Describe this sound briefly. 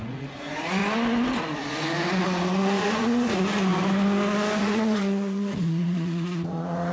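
R5 rally car's turbocharged four-cylinder engine revving hard on a gravel stage. The pitch climbs and falls again and again as it shifts gears and lifts off for corners.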